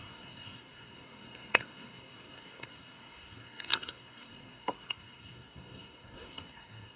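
Sticks of firewood knocking against each other and the stones as they are laid in a fire pit: a handful of separate sharp knocks, the loudest about three and a half seconds in.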